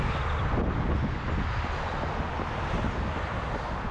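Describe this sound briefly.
Wind buffeting the microphone over the steady noise of road traffic going by.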